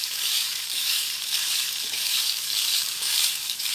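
Mutton pieces sizzling in hot oil in a pan as they are stirred with a wooden spatula: a steady frying hiss that swells and eases with the stirring. The meat's water has cooked off and it is browning in the oil it has released.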